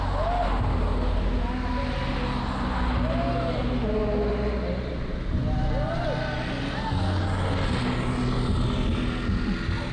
小墾丁度假村, 滿州鄉屏東縣 - Shop by the highway
Bird cry, Traffic sound, Shop by the highway, Karaoke, Dog barking
Pingtung County, Taiwan, 2 April